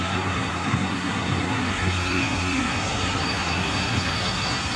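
Steady diesel engine rumble of a Hyundai crawler excavator at work loading soil, with a dump truck idling alongside. A faint, thin high steady tone joins about two seconds in.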